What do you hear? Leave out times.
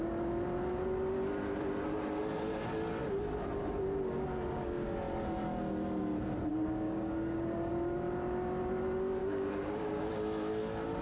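Late model stock car's V8 engine at racing speed around a short oval: the engine note climbs steadily down each straight.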